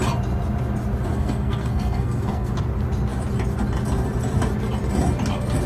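Insulated electrical wires being handled and pushed into a metal junction box, giving scattered light clicks and rustles over a steady low hum.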